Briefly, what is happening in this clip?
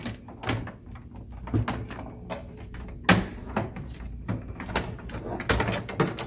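Hard plastic toy castle pieces being handled and pressed together, pegs pushed into holes. The result is a string of knocks and clicks.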